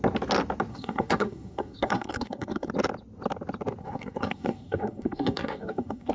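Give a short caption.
A Torx screw and its metal driver bit being fitted into the screw hole of a Mercedes ML350's plastic door panel and turned by hand. It makes an irregular run of clicks, taps and short scrapes of metal on hard plastic.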